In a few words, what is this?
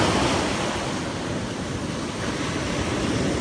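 ocean waves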